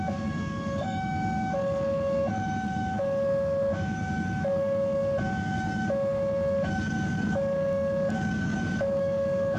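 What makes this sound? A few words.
level crossing alarm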